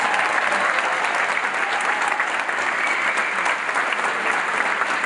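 Large audience applauding: a dense, steady clapping of many hands.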